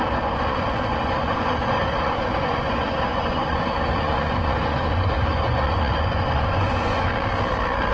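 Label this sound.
background noise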